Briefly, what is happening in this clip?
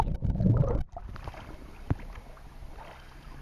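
Water splashing and sloshing close to the microphone as someone moves through shallow cave water.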